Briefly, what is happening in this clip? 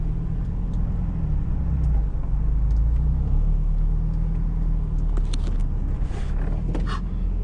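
A 4x4 SUV driving over soft dune sand, heard from inside the cabin: a steady low rumble of engine and tyres, the engine note wavering a little.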